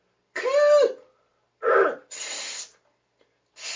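A young man yelling consonant sounds one at a time, each cut off by silence: a voiced, pitched yell about half a second in, a short voiced burst at about two seconds, then a drawn-out hiss, and another hiss near the end.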